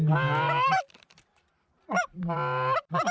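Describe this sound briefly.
Hand-blown goose call sounding a run of drawn-out honks, each low note breaking sharply up into a higher one, in three or four long calls with short pauses, imitating Canada geese to bring a flock in.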